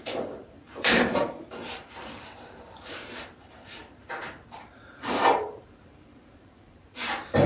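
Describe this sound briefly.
Irregular clunks, knocks and scraping of a steel front wing and the clamps holding it as the panel is positioned on a Ford Escort Mk1 shell.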